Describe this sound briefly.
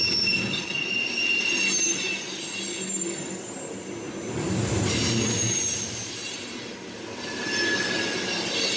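Loaded coal hopper cars of a freight train rolling past at speed.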